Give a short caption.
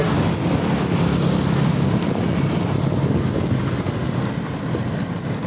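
Road traffic heard from a moving bike.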